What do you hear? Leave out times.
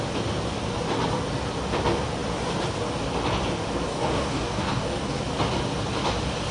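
Running noise inside a Yamagata Railway YR-880 light diesel railcar on the move: a steady rumble of the diesel engine and the wheels on the rails, with scattered clicks from the wheels over the track.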